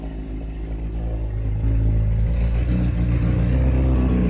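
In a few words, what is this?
scooter engine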